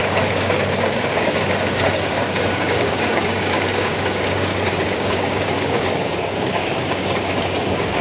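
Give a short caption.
Kubota DC-70 combine harvester working through rice: its diesel engine running steadily under load, with the clatter of the cutting header and feeder taking in the stalks.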